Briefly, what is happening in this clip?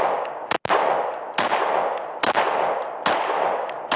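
Smith & Wesson M&P 5.7 pistol firing 5.7x28mm rounds.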